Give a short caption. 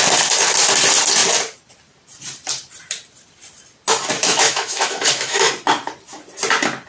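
Crinkling and rustling of gift wrapping and packaging being handled and pulled off tea packages, in two long stretches with scattered smaller crackles between.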